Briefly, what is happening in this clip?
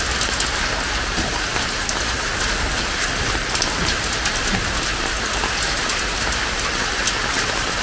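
Steady rain falling, a dense patter of small drops hitting the ground.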